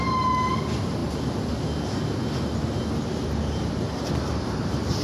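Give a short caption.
Steady wind rushing over the microphone.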